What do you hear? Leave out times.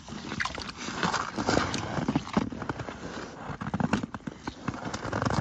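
Water sloshing and gurgling in a hole cut in lake ice as a long pole is worked in it, with irregular knocks and scrapes of the pole and ice chunks against the ice edge.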